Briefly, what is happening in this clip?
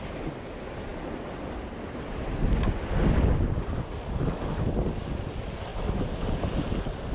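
Wind gusting over the microphone with sea surf behind it, rising and falling in strength.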